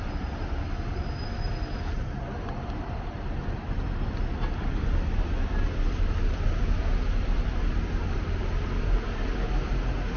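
Road traffic on a busy city street: a steady low rumble of engines and tyres that grows louder from about three and a half seconds in.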